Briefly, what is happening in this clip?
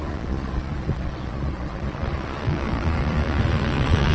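City street traffic.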